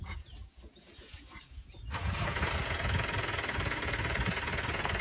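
A vehicle engine starts up about two seconds in and then runs steadily at idle with a pulsing low rumble, close by.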